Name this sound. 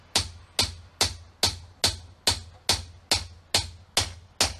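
hammer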